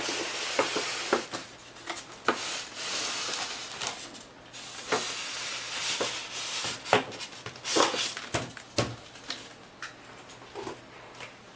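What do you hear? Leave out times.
Cardboard box and foam packaging being handled.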